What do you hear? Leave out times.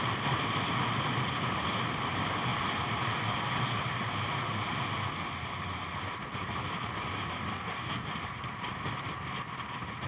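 Vintage motorcycle engine running steadily at road speed, heard from on board a moving motorcycle, with a constant rush of wind and road noise.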